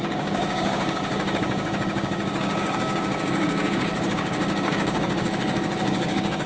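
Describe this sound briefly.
Steady motor and rotor drone of the aircraft carrying the aerial camera, unchanging throughout with a low hum and a few faint steady whines above it.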